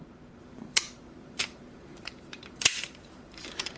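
Sharp clicks and snaps of metal airsoft pistol slide parts worked apart by hand, as the recoil spring and barrel assembly are eased out of an Airsoft Masterpiece 22LR slide. About half a dozen separate clicks, the loudest about a second in and again near three seconds, with a few small ticks close together near the end.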